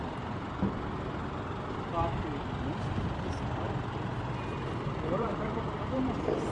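Steady low rumble of motor-vehicle noise in an open parking lot, with a light knock about half a second in and men's voices talking briefly in the background.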